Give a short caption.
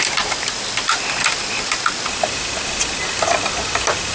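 Irregular light clicks and taps of hard plastic parts as a plastic timing tool is pressed onto the camshaft sprockets of a Haynes model V8 engine kit.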